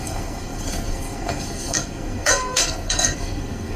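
A steel ladle stirring soup in a metal pressure cooker pot, clinking against the pot several times, the loudest two knocks about two and a half seconds in, one with a short metallic ring.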